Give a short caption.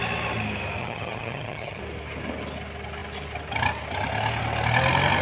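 Kubota M9540 tractor's diesel engine running as the tractor drives around.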